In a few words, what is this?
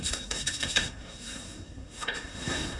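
cat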